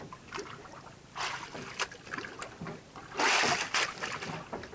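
Sea water slapping and splashing against a small outrigger boat's hull and booms in a few short surges, the loudest about three and a half seconds in, with a light knock about two seconds in.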